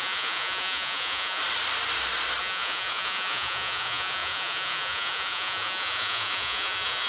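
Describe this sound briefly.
Power drill running steadily at speed as a makeshift lathe, turning a half-inch PVC pipe that locking pliers are held against to shave it down. A steady high motor whine sits over the even rushing noise of the drill and the cutting.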